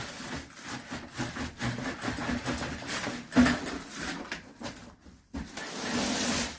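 Clear plastic wrapping rustling and crinkling as it is pulled down off a stainless steel brewing vessel, with one sharper knock about three and a half seconds in.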